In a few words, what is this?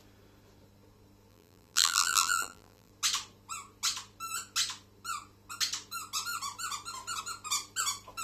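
squeaky toy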